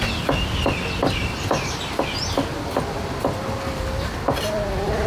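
A cleaver slicing carrot on a wooden cutting board: a steady run of sharp knocks of the blade on the board, about two to three a second, with a short pause midway. Birds chirp faintly behind.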